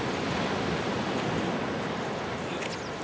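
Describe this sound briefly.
Steady rushing wash of ocean surf, with a few faint high chirps.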